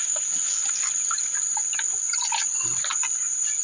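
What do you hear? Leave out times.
Steady high-pitched drone of insects, crickets or the like, with a scatter of faint light clicks and clatters from a spoon and plastic bowls being handled.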